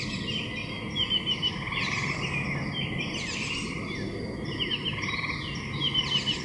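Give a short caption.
A chorus of water frogs croaking.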